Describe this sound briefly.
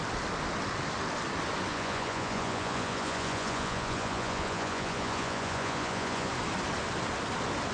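Whitewater rapids rushing in a loud, steady wash of water noise.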